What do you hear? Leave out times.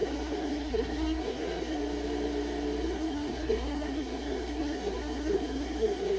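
Bench grinder running steadily while a high-speed steel tool bit is held against its wheel and ground to shape for a fly cutter: a steady motor hum under an even grinding hiss.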